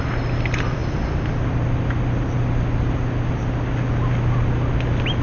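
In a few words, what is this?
ambience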